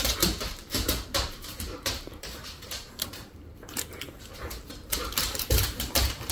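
Irregular clicks and taps of a thin plastic jar lid as a cat bats and grabs at it while it is held just above his head.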